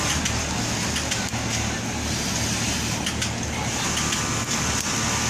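Electric motor of a fabric-cutting machine running steadily, a constant low hum with a high whirring hiss, and a few faint clicks as the blade guard is handled.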